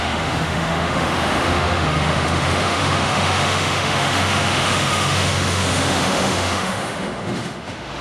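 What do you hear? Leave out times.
Heavy diesel trucks passing along a road, their engine drone and tyre noise continuous and shifting in pitch.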